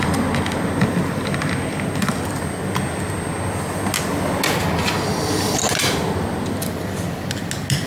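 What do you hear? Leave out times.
Sparse light clicks and taps of small tools and phone parts being handled on a work mat.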